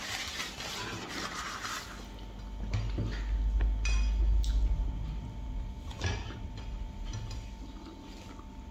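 A paper napkin rustles against the mouth for the first two seconds. Then come faint light clicks of eating and tableware, with one short ringing clink about four seconds in.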